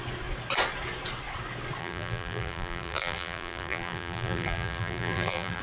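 Three short sharp clicks and taps of a black Panini Dominion hockey card box being handled and opened, the first and loudest about half a second in, over a faint steady low hum.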